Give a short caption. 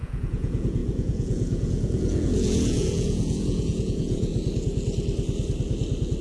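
Yamaha Mio Gravis scooter's engine running.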